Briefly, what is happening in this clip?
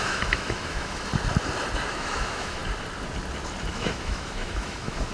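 Small waves lapping and sloshing in shallow saltwater, with wind buffeting the microphone and a few light clicks.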